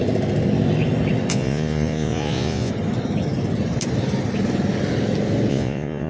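Pruning scissors snipping jade plant branches: three sharp, short clicks, the loudest about midway, over a steady low rumble.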